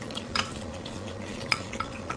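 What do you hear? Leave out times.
Metal spoon and fork clinking and scraping against a skillet of meatball soup.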